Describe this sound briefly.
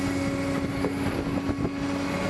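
Large demolition excavator's diesel engine running steadily close by.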